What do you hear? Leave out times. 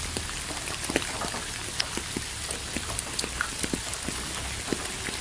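Steady rain falling on leaves and the ground.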